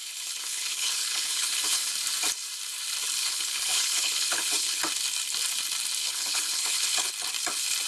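Chicken livers sizzling in hot oil in a frying pan, a steady hiss. A few sharp taps and scrapes come from the wooden spatula against the pan as the livers are lifted out.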